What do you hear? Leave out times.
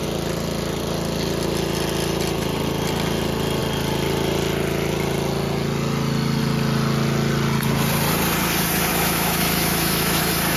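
A 1988 Toro 20622 mower's Suzuki engine runs steadily with the blade engaged, warming up before an oil change.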